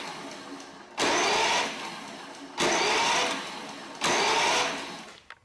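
Electric starter on a Toro 21464's Briggs & Stratton engine cranking it with the spark plug out. It comes in short presses about a second and a half apart, each a rising whir lasting under a second that fades as the engine spins down. With no compression the starter turns the engine freely and does not lock up or cut out.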